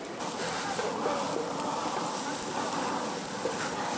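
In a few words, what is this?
sizzling food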